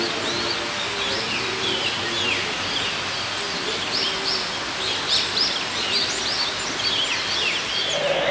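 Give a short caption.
Several birds singing at once, many short chirps and whistles overlapping continuously over a steady background hiss.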